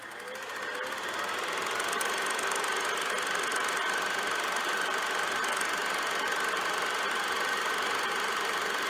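Dark sound-design drone: a harsh, crackling, machine-like hum that starts with a click, swells up over about two seconds and then holds steady, with a thin steady whine running through it.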